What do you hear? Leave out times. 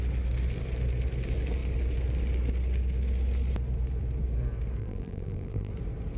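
Car driving on a rain-wet road: a steady engine hum under the hiss of tyres on water.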